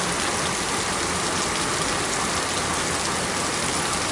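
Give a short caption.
Steady rain hiss on a wet street, even and unbroken throughout.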